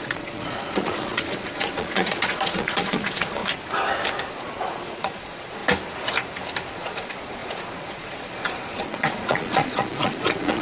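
A mash paddle stirring grain into water in a stainless steel Grainfather, knocking and scraping irregularly against the steel vessel and its central pipe as dough balls are broken up. The knocks come in clusters, with one sharper knock about six seconds in.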